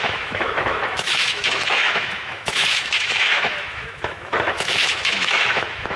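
Four loud rifle shots, spaced one to two seconds apart, each followed by a long echo off the rock quarry walls, with fainter sharp cracks between them.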